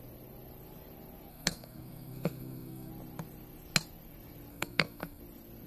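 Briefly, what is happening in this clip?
A machete chopping and trimming a forked green branch against a wooden board to shape a slingshot fork.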